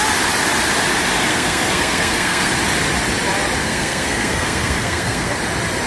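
Steady rush of ocean surf breaking on the beach below.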